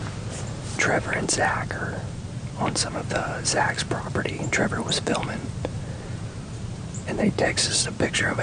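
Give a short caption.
A man whispering in short phrases with brief pauses between them.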